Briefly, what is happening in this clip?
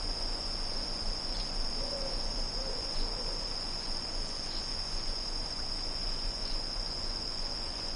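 Insects chirping in a steady, unbroken high chorus.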